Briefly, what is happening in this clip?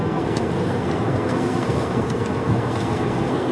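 Car running along a city street, heard from inside the cabin: steady engine and road noise.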